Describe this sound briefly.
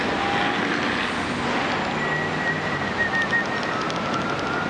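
Steady city road traffic noise.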